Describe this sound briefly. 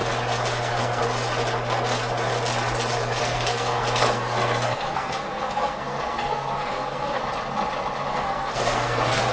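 Double-barrel rotary rock tumblers (Thumler's A-R2 and Lortone 33B) running: a continuous rumbling clatter from the turning barrels over a steady electric motor hum.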